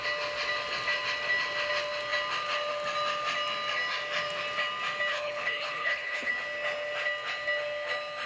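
O-scale model Norfolk & Western steam locomotive with passenger cars running past on three-rail track, its wheels giving a rhythmic clatter. A steady whistle-like tone sounds throughout.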